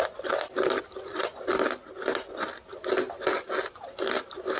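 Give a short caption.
Close-up mouth sounds of someone biting and chewing dry roasted chunks of nakumat: a dense run of brittle crunches, with short lulls between chunks.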